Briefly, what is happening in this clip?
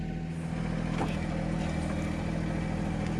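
Mahindra 1626 compact tractor's three-cylinder diesel engine running steadily while its backhoe digs out a stump.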